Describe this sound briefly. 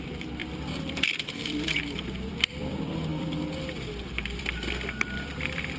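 Wheel loader's diesel engine working under load, its pitch rising and falling as the bucket pushes into a wooden barn wall.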